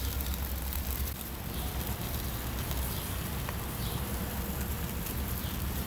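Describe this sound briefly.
Chicken wings sizzling and crackling on a charcoal grill as barbecue sauce is brushed onto them, a steady hiss over a low, constant rumble.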